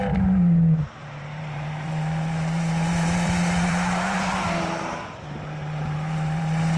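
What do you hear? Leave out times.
Fiat 124 Spider Abarth's 1.4-litre turbocharged four-cylinder through its Record Monza exhaust.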